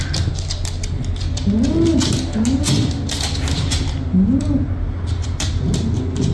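Shiba Inus making short, soft whining calls, each rising and falling in pitch, about four in a row, with quick clicking of claws on a wooden floor.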